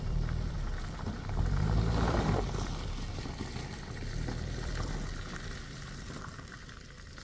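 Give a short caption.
A hatchback car's engine revving in repeated surges as it works its way out of deep mud.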